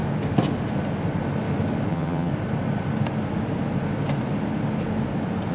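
Steady low rumble of background noise, like distant road traffic, with a few faint clicks as the wire connectors inside an opened electric rice cooker are handled.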